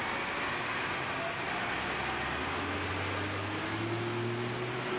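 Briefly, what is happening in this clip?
Street traffic dominated by diesel buses running.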